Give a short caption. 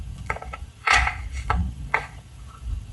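A few light, sharp clicks and taps as a dark chocolate piece is set down on a textured metal serving plate.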